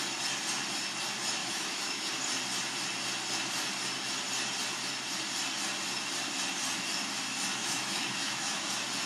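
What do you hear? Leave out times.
Coffee-Tech FZ-94 lab roaster running steadily a few minutes into a roast: an even, unbroken hiss and whir from its blower and the beans turning inside it.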